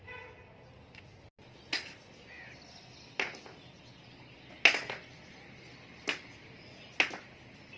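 Five sharp cracks about one and a half seconds apart, the middle one loudest, over faint outdoor background; a short horn toot sounds just before the first.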